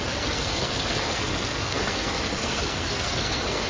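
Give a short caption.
Steady rushing background noise, like running water.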